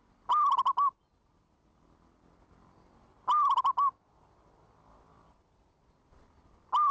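Zebra dove (perkutut) calling: three short phrases of quick repeated notes, about three seconds apart.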